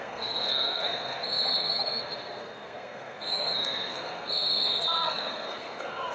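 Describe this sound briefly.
Ambience of a busy multi-mat wrestling tournament in a large echoing hall: voices shouting and chattering, with short high referee whistle blasts again and again from the mats. A few sharp slaps or claps stand out.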